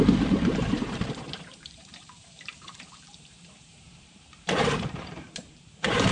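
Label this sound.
outboard motor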